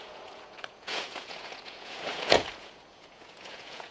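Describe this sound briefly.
Dry fallen leaves crackling and rustling in several short bursts as gloved hands scoop them up and boots tread on them.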